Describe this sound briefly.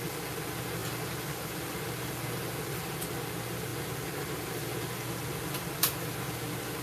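Steady low mechanical hum from the grooming van's equipment.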